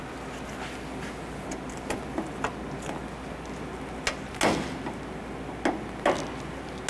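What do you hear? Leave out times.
Plastic push-pin retainers on a car's radiator shroud being pried up and popped out with a metal forked trim tool: scattered sharp clicks and snaps.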